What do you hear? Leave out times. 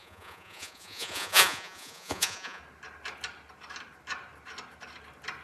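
Small metal clicks and rattles as nuts are threaded by hand onto the studs of an adjustable sway bar end link.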